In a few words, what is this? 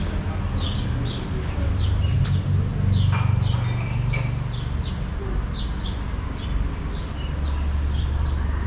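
bird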